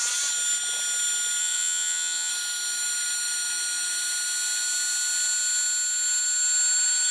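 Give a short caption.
Parkside PKA 20-Li A1 cordless inflator's blower fan motor spinning up and running steadily, inflating a large air mattress.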